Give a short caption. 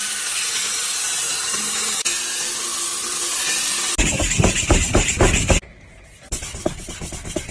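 A steel spatula edge being ground on a powered wet sharpening machine, a steady hiss of water spray and grinding.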